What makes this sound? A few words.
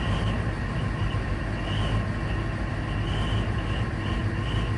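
excavator engine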